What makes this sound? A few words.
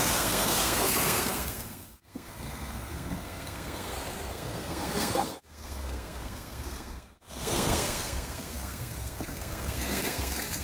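wind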